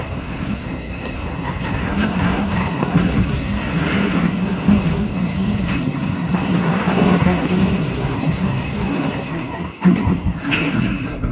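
Wiśniowski MIDO 600 garage door opener running, drawing a sectional garage door up its tracks with a steady hum and rattling. The run ends about nine and a half seconds in with a couple of sharp knocks as the door reaches fully open.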